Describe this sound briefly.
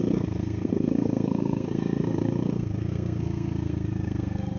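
Sinnis Blade trail bike's engine running steadily as it is ridden along a dirt lane.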